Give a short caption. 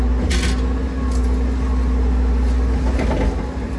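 Heavy earthmoving machine's engine running steadily, a constant low drone with a steady hum, broken by a handful of sharp knocks and clanks from the working equipment.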